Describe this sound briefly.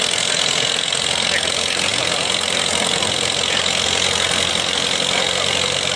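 Vintage farm tractor's engine running steadily at low speed as it drags a weight-transfer pulling sled.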